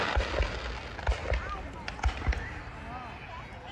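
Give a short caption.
Aerial fireworks shells bursting over and over: sharp bangs, many coming in quick clusters, each trailing off into a low rolling rumble.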